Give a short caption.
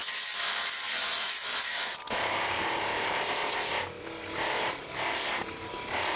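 Turning gouge cutting into a spinning wooden blank on a lathe: a steady scraping hiss of shavings coming off, in several stretches with short breaks between them. Late on the cut gets thinner and higher.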